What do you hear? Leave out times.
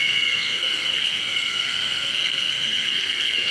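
Steady high-pitched shrill of insects in summer forest, holding one even pitch throughout, with faint short chirps scattered above it.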